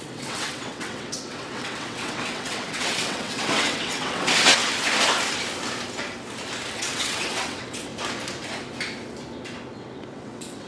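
Crinkling and rustling of a crumpled foil sheet wrapped around a person as he shifts and sits up, a dense crackle loudest about four and a half seconds in that dies down near the end.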